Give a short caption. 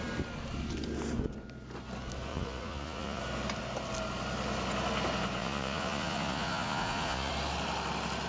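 Claas Arion tractor's diesel engine running steadily under load as it pulls a plough through the soil.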